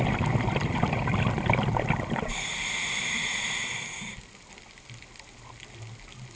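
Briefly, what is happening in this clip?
A scuba diver breathing through a regulator underwater.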